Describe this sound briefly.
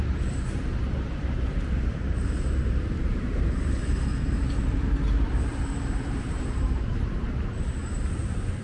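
Road traffic: vehicles running past with a steady low rumble.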